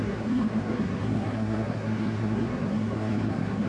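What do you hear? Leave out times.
Steady low hum with a constant hiss, unbroken throughout.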